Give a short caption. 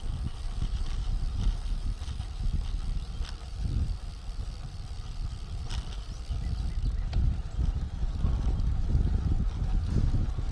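Wind buffeting the microphone of a camera on a road bike moving at about 11 to 13 mph: a steady, gusting low rumble, with a few faint clicks.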